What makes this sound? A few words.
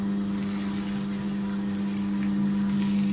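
dough mixer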